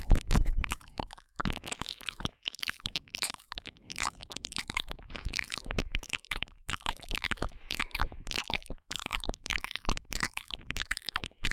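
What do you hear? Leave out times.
Intense wet mouth sounds right up against a binaural microphone, the ASMR 'ear eating' trigger: a dense run of tongue clicks, smacks and crackles, with tongue shaking.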